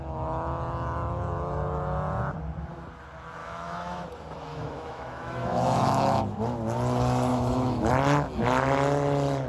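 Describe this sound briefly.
Several front-wheel-drive ice-racing cars on studded tyres running a heat, their engines revving up and down as they go through the corners.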